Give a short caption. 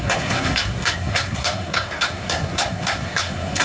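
Two metal spatulas striking a large iron griddle in quick succession as katakat offal is chopped and tossed.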